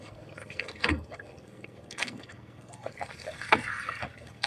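Small boat on the water: light splashes and knocks against the hull and gear, a few short sharp ones about a second, two seconds and near four seconds in, over a faint steady hum.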